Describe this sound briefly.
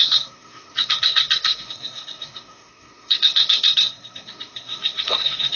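A frog calling from the swamp.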